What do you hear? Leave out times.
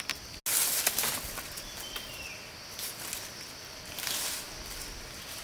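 Insects buzzing steadily at a high pitch, with a few short high chirps and scattered clicks and crackles.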